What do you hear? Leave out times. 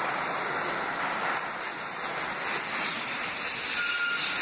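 New York City Subway train of R62-family stainless-steel cars running into an underground station: a steady loud rumble and clatter of steel wheels on the rails as it slows.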